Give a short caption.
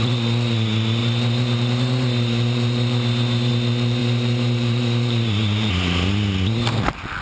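Parrot AR.Drone quadcopter's four electric motors and propellers buzzing in flight, a steady drone with a high whine whose pitch wavers briefly a couple of times.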